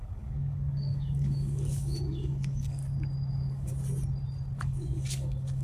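Small birds chirping in short, high whistles, with a few sharp clicks and knocks over a steady low hum.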